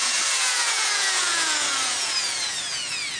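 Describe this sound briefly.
Electric drill boring holes through a boat's transom.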